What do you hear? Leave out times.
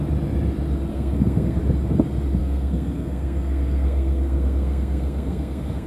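Two EMD 710-engined diesel locomotives, an SD90MAC-H2 and an SD70ACe-P6, running in the distance as they haul an empty iron ore train out of the port. They make a steady low drone, with a few sharp knocks.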